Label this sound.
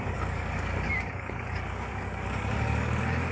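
tractor engine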